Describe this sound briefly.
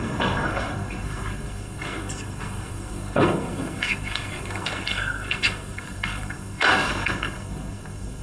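Small clicks of a matchbox being handled.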